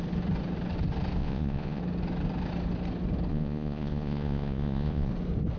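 A steady low motor hum over wind rumbling on the microphone. The hum stops shortly before the end with a single sharp tap.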